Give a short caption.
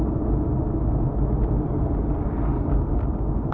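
Car driving, heard from inside the cabin.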